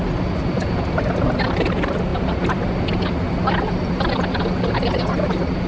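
Steady vehicle running noise with a low hum throughout. Scattered light clicks and rattles come in from about a second in.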